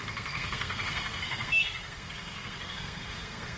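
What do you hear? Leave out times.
Outdoor background: indistinct voices over a low, steady engine-like hum, with short high chirps now and then and a few brief knocks.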